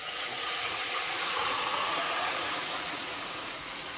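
Hot oil in a large pot sizzling loudly as curd-marinated chicken is poured in, a steady hiss that swells and then slowly eases.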